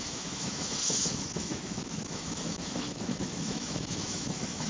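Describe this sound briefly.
Train carriages running at speed, heard from an open window of a steam-hauled train: wheels rolling over the rails with a dense rapid clatter, under steady rushing noise.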